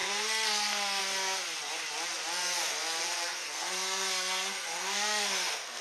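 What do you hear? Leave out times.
Chainsaw cutting into a block of ice.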